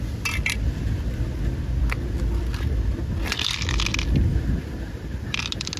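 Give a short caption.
Close handling of an opened freshwater pearl mussel and its beads.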